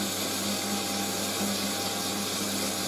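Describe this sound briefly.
Wood lathe running with a steady motor hum while a turning chisel cuts a thin spindle.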